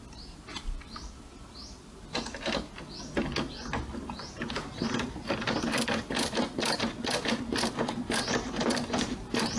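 Screwdriver driving a screw into the plastic casing of an Epson L120 printer, clicking repeatedly like a ratchet. The clicks are sparse at first and come about three a second from about halfway through.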